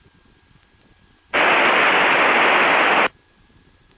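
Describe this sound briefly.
Two bursts of static hiss over the aircraft radio in the pilot's headset, each switching on and off sharply.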